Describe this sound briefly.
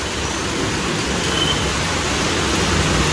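Steady rain falling: an even hiss that grows slightly louder.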